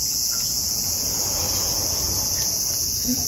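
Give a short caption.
A cat eating from a plate.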